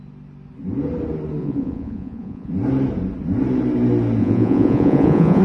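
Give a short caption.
Supercar engine idling low.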